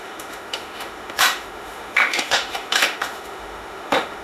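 Sharp clicks and taps of small kitchen items on a countertop: metal measuring spoons and a ground-pepper container being handled and set down. One loud click about one and a half seconds in, a quick run of lighter clicks around two to three seconds, and one more near the end.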